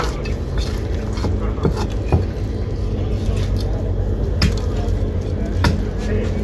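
Large knife cutting up a fish on a thick wooden chopping block: wet slicing through the flesh, with about seven sharp knocks of the blade striking the wood at irregular intervals, the loudest near the end, over a steady low hum.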